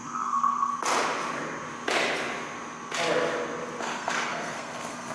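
About five sharp knocks, roughly a second apart, each echoing briefly in a large hall.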